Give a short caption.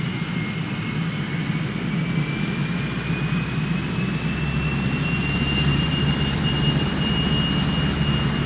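PZL W-3A Sokol helicopter's twin turboshaft engines and rotor running up for takeoff.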